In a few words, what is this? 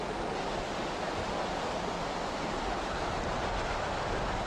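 ocean waves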